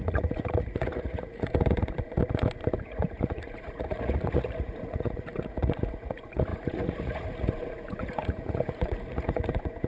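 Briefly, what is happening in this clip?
Muffled water sloshing and gurgling against a GoPro's waterproof housing held just under the surface, rising and falling unevenly, with a faint steady hum underneath.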